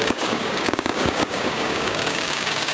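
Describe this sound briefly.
Aerial fireworks display.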